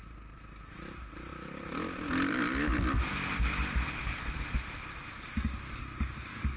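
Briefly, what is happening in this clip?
Suzuki RM-Z450 four-stroke single-cylinder motocross engine heard from a helmet camera, opening up in three long bursts of throttle and easing off between them. Wind buffets the microphone and thumps come through as the bike runs over a rough dirt track.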